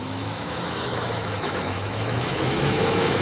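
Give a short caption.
Nissan Patrol 4WD engine revving up and down as the truck ploughs through a deep mud hole.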